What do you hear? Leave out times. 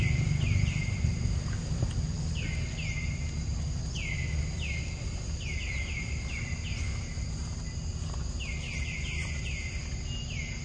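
Outdoor ambience.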